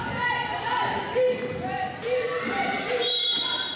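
A basketball dribbled on a hardwood gym floor among shouting voices that echo in the hall, with a short steady high whistle blast near the end as play stops.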